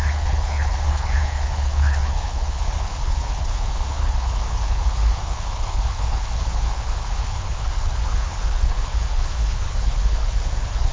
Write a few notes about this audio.
23:00 Berlin, Buch, Mittelbruch / Torfstich 1